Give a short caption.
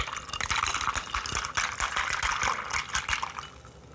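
Iced tea poured from a glass pitcher into a glass full of ice cubes.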